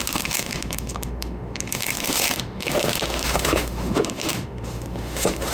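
Metallic foil and cellophane gift wrapping crinkling and rustling as it is handled and pulled open, in a string of irregular crackles.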